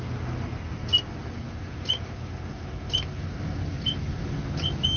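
Car wash entry keypad beeping once for each of five key presses, about a second apart, as a five-digit wash code is entered. A longer beep follows near the end, with a short one just after it.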